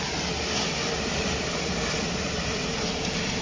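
Dump truck's diesel engine running steadily as the truck creeps forward with its bed raised, spreading a layer of sand-and-gravel fill from the open tailgate.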